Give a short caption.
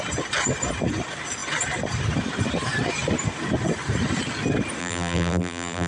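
Wind buffeting the microphone over the running of a motorcycle's engine while riding along a road.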